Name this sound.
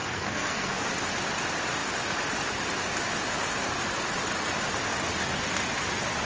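rain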